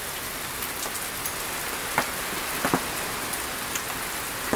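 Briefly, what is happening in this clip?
Hailstorm with heavy rain: a steady hiss of falling rain with scattered sharp cracks of hailstones striking.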